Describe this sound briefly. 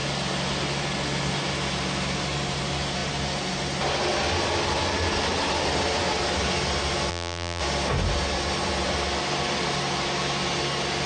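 Robot vacuum cleaner running on a hard wooden floor: a steady whirring hum with a low tone.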